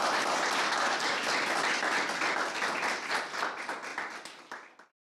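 Audience applauding, loudest at the start and thinning out as it fades, then cut off abruptly about five seconds in.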